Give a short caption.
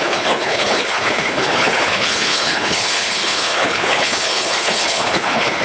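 Loaded freight train of aluminium coal gondolas rolling steadily past at close range, its wheels clattering over the rails.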